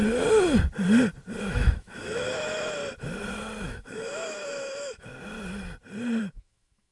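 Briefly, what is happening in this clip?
A woman's voice acting out a badly wounded man's agony: a string of about eight drawn-out groans and gasping cries, each rising and falling in pitch.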